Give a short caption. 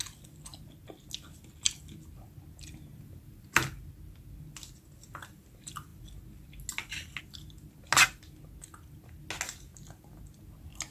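A person eating: quiet chewing, with short sharp clicks and scrapes of a fork and spoon against a takeaway food container, a handful of them louder, over a faint low steady hum.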